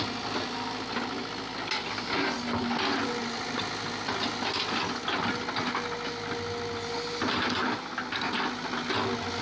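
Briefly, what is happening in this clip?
Hitachi hydraulic excavator running, its engine note shifting up and down as it works.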